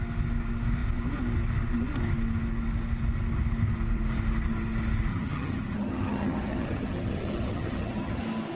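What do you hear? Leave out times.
2007 Kawasaki Ultra LX jet ski running at speed, its engine holding one steady pitch with a couple of brief dips, over the rush of water spray from the hull.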